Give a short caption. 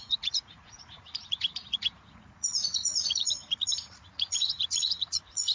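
European goldfinch singing.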